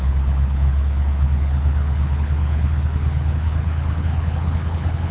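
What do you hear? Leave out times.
Steady low rumbling drone of a diesel-hauled West Coast Express commuter train standing at the station platform.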